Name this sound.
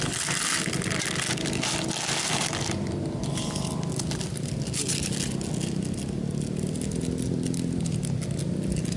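food packaging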